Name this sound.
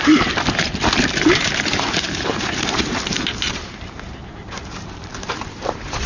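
dog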